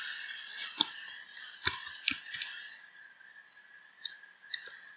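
Computer keyboard keys clicking as a few keystrokes are typed: about six quick clicks from one to three seconds in, then two fainter ones, over a faint steady hiss.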